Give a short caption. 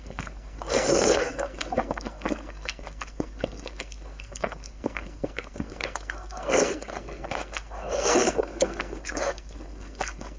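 Close-miked eating: several loud slurps of wide glass noodles in a thick sauce, with wet chewing and mouth clicks in between.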